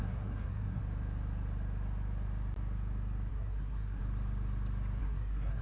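An engine running steadily at idle: a constant low hum with a fast, even pulse that does not change. There is a short click about two and a half seconds in.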